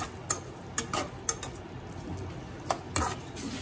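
Metal slotted spatula stirring beef slices in thick sauce in a nonstick pot, with several irregular clacks and scrapes against the pan.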